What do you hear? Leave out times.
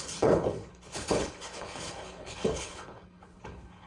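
Several irregular knocks and thumps.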